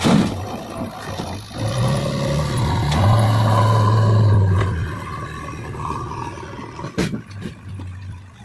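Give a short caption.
JCB 3DX backhoe loader's diesel engine working under load, its revs surging up and dropping back several times as the front loader bucket pushes and lifts soil, with a few sharp clanks.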